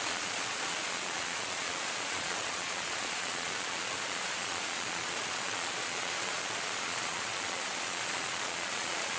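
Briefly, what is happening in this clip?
Waterfall pouring steadily into a rocky plunge pool, an unbroken rush of falling water.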